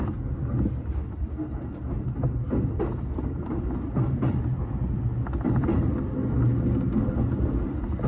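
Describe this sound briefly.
JR Yokohama Line E233-series electric train pulling away and gathering speed, heard from the driver's cab: a low running rumble that grows louder, with clicks as the wheels pass over rail joints and points.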